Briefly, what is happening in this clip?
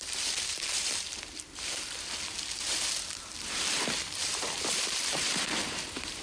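Irregular rustling and crackling.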